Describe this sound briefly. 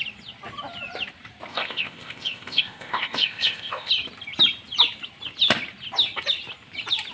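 Chicks peeping rapidly and without let-up while desi hens cluck, as the flock pecks rice off concrete, with scattered sharp pecking taps.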